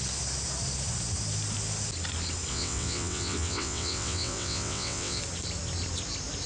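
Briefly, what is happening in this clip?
Steady high-pitched insect drone.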